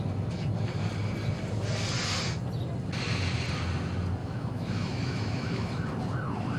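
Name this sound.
siren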